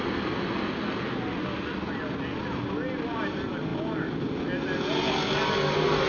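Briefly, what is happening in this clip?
A field of Sportsman stock cars racing in a pack around a short oval track, their engines running hard.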